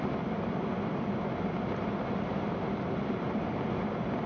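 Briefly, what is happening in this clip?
E5 series Shinkansen running at high speed through a tunnel, heard from inside the passenger cabin: a loud, steady running noise with no rhythm or breaks.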